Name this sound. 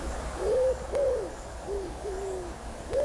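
wood pigeon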